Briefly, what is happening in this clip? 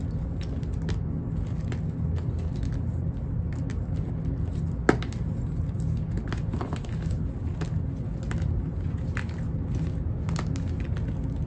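Hands crushing and sifting through crumbled pink dyed-and-dried blocks and powder in a plastic tub: scattered soft crunches and crumbling, with a few sharper cracks.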